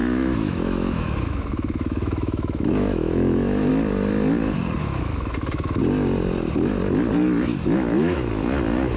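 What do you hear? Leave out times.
Yamaha YZ250FX dirt bike's single-cylinder four-stroke engine ridden hard around a tight trail loop, revving up and dropping off again and again.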